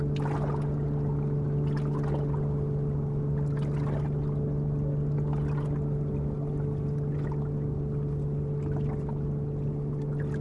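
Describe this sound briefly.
A boat engine on the canal running with a steady low hum that slowly fades away.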